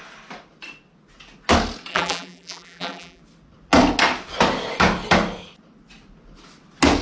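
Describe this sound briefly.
Paper plates thrown one after another, landing on a tabletop and other plates.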